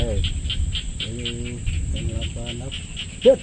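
Insects chirping in a steady, rapid pulse, about five chirps a second, with several short pitched calls over it, the loudest about three and a half seconds in.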